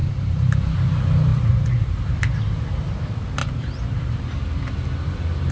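Puppy chewing a pork bone, with a few sharp cracks of teeth on bone, over a low rumble that swells about half a second in, like a passing vehicle.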